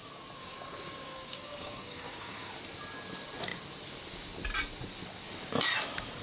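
A steady, shrill, high-pitched drone throughout, with a couple of sharp clinks of chopsticks and a ladle against a steel bowl as noodles and broth are served near the end.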